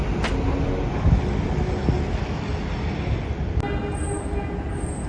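City street traffic noise: a steady low rumble of vehicles, with a few sharp clicks.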